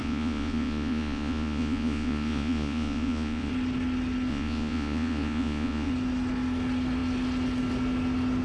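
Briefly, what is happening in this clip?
Small boat's motor running steadily at cruising speed, a constant hum that holds the same pitch throughout, over the rush of wind and water.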